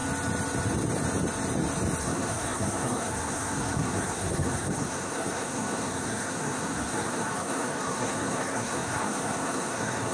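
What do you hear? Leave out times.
Steady hum of running industrial machinery.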